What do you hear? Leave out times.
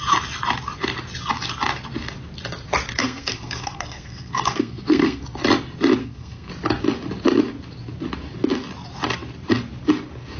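Hard ice being chewed and crunched in the mouth.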